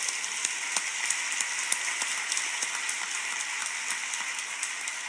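Audience applauding: a steady patter of many hands clapping in an opera house, played back through a laptop's speakers.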